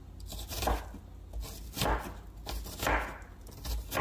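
Kitchen knife dicing an onion on a wooden cutting board: four separate chops about a second apart, with a few lighter taps between.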